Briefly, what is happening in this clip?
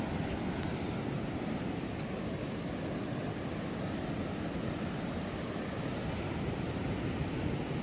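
Wind blowing on the microphone over ocean surf breaking in the distance: a steady, even rush of noise.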